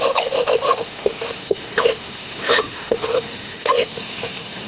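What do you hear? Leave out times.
Metal spoon scraping and stirring diced papaya fry around a metal pot in repeated, irregular strokes, with the food sizzling on the fire underneath.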